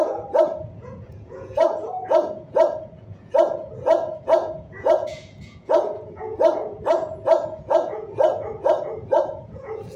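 A shelter dog barking over and over in a steady rhythm, about two to three barks a second, with a couple of brief pauses. It is not the pictured dog, which lies asleep.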